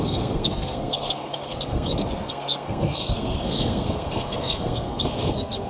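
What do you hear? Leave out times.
Birds chirping: many quick high chirps with a few short rising whistles, over a steady low rushing background from the outdoor nest-cam microphone.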